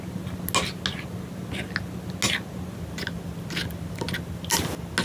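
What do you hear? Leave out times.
Glossy slime being stirred with a spatula in a glass dish: sticky, wet clicks and pops at an irregular pace.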